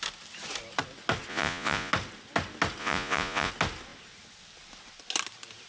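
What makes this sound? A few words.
hammer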